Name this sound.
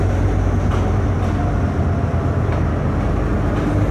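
diesel locomotive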